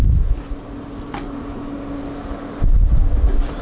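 Two low rumbles of handling noise on the microphone, one at the start and one about three seconds in, over a steady low hum.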